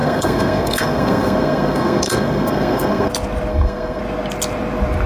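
A few faint, sharp clicks, the clearest about one second and about two seconds in, over a quiet steady hum.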